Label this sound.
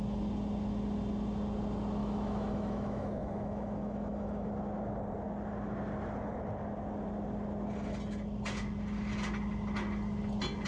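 truck engine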